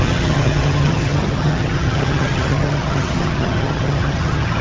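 Street traffic noise: a steady hum of motorbike and car engines, loudest in the first couple of seconds as a scooter passes close by.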